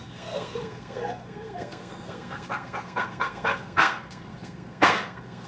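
Wirehaired pointing griffon puppy panting in quick, even breaths while it works a feathered wing lure, with two sharper, louder breaths about four and five seconds in.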